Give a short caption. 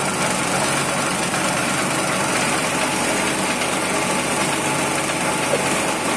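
Small engine-driven foam shredder running steadily while scraps of foam are fed into its hopper and chopped into crumbs, with a few faint ticks.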